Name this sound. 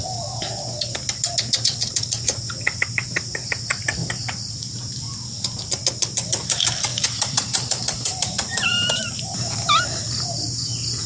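kitten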